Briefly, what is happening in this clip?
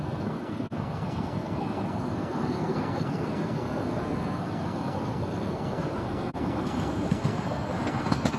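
15-inch gauge steam-hauled park railway train running, heard from an open passenger car: a steady rumble of wheels on the rails.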